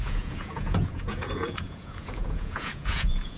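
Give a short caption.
Irregular knocks and thumps over a low rumble.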